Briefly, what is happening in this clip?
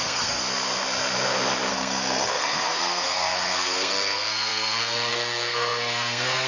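Turnigy CA 120-70 brushless outrunner motor driving a 30x10 Xoar propeller on a static thrust test stand.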